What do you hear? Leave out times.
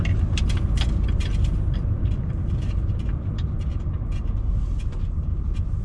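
Cab interior of a DAF truck driving slowly over a potholed road: a steady low engine and road rumble, with frequent sharp rattles and knocks from the cab as it jolts over the holes.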